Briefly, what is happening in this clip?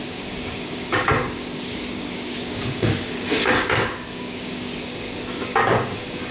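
A long spirit level being set down and shifted on a bare bench-top board: short knocks and clatters in five small clusters.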